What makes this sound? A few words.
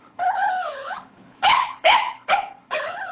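dog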